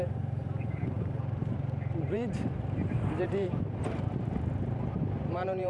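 Steady low drone of a moving vehicle's engine and road noise, heard from on board. Brief bits of a voice come through about halfway in, and speech starts just before the end.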